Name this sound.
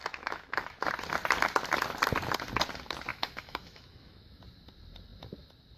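crowd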